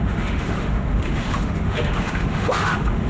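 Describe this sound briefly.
Water sloshing around a person wading waist-deep while gathering a wet cast net, over a steady low rumble, with a few brief splashes and drips.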